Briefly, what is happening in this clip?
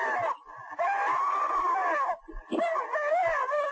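An elderly woman screaming in distress: several long, wavering cries with short breaks between them, words muffled into the screams as she cries for help.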